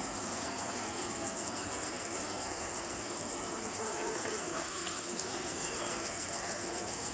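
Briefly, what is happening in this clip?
Steady high-pitched chirring of insects in dry grass.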